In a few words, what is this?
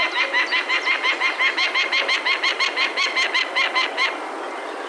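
peregrine falcon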